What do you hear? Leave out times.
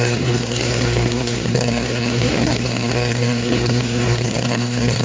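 High-voltage electric arc from a metal probe burning into a pumpkin.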